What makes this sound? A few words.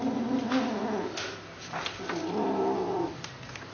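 cat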